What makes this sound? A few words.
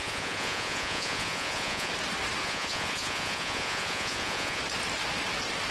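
rain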